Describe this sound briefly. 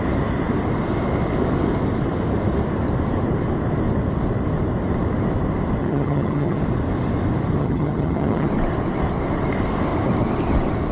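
Rough sea surf breaking and washing over a rocky reef shelf, mixed with wind buffeting the microphone: a steady rush of noise.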